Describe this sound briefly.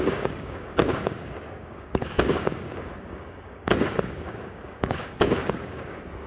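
A 19-shot consumer firework cake firing.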